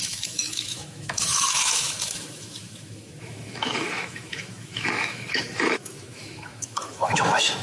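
Crispy fried chicken crackling as it is pulled apart, then a run of sharp clinks and taps of glassware.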